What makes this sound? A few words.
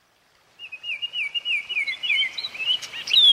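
birds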